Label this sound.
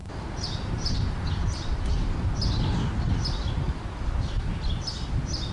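birds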